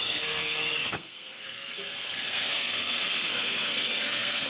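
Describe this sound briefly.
A handheld power tool working on steel grille bars.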